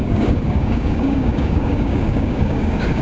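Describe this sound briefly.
Kita-Osaka Kyuko 9000 series subway train running through the tunnel, heard from inside the car behind the driver's cab: a steady, loud rumble of wheels on rail mixed with air-conditioning noise.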